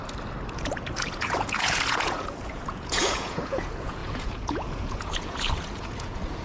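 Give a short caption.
Choppy reservoir water lapping and sloshing around a wading angler.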